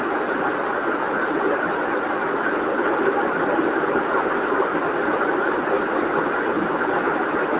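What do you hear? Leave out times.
Steady, even background noise with no pitch or rhythm, unchanging throughout.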